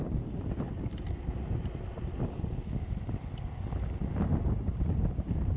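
Wind buffeting the microphone on a moving homemade electric go-kart, a fluctuating low rumble with no motor tone standing out.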